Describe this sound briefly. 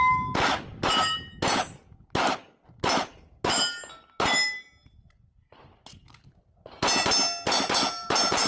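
Pistol shots fired at steel targets, each hit answered by the ring of a steel plate.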